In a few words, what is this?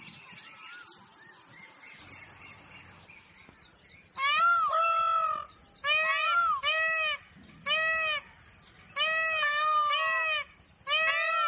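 peacock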